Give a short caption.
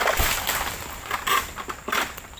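Egrek harvesting pole's sickle cutting into oil palm fronds: repeated crunching and rustling scrapes.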